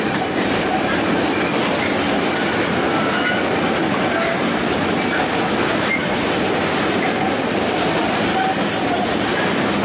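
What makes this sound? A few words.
freight train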